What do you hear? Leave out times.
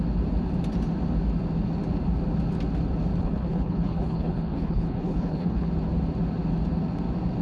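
Jet airliner taxiing after landing, heard inside the cabin: a steady low drone of the engines at taxi power and rolling noise, with a constant low hum and a few faint ticks.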